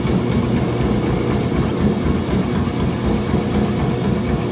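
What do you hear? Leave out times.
Electric shave ice machine running steadily, shaving a block of ice into fine snow.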